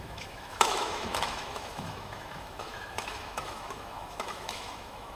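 Badminton rackets striking the shuttlecock in a doubles rally: a series of sharp cracks, the loudest about a second in, with players' footwork on the court over a steady arena hum.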